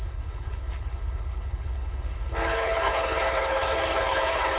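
Approaching freight locomotive's air horn sounding one long, steady multi-note blast, starting about halfway through, over a steady low rumble.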